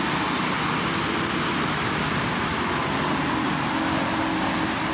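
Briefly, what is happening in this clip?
Road traffic: motor vehicle engines running.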